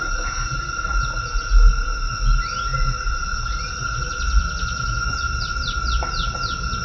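Steady, high insect drone of a forest chorus, with a bird giving a quick run of about five falling notes a little past halfway. A low rumble with a few soft thumps lies underneath.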